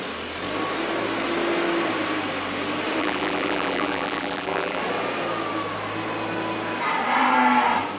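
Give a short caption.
Dairy cows mooing.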